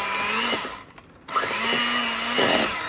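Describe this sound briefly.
Electric hand mixer beating softened butter and cream cheese together.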